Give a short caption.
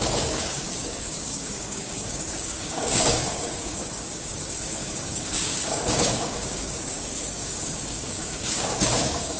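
Servo flow wrapping machine with box-motion sealing jaws running: a steady mechanical hum and hiss.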